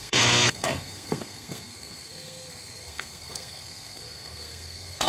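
Metal casting mould for lead diving weights being knocked to free the cast lead weight. A loud burst of noise about a third of a second long comes near the start, then scattered sharp knocks, and a quick pair of knocks near the end.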